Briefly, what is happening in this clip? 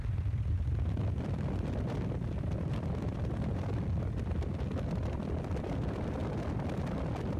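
Helicopter engine and rotor noise heard from inside a doorless cabin: a steady low drone.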